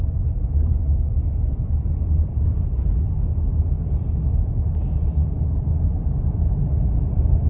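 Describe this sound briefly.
Steady low rumble of a car driving, heard from inside the cabin.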